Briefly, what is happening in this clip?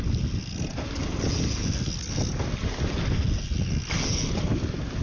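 Wind buffeting the microphone of a handlebar-mounted GoPro as a Canyon Exceed mountain bike rides fast down a dirt forest trail, with a steady rumble of tyres on the ground and the bike rattling over bumps.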